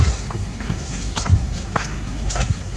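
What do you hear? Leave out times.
Young monkeys moving over dirt and dry leaves: scattered crackles and taps.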